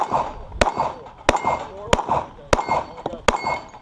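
Gen 3 Glock 21 .45 ACP pistol firing six shots at an even pace, roughly two-thirds of a second apart. Each shot is followed by a short metallic ring as the bullet strikes a steel plate.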